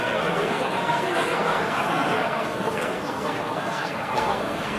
Summer party near city hall in the village of Riet.
Vaihingen an der Enz, Germany, 21 August 2011, 12:45